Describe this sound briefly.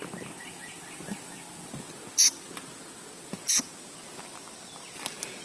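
Baby Virginia opossum giving short, sharp, sneeze-like "chh" calls, three in all with long gaps between. This is the call a young opossum makes to its mother when it has been separated from her.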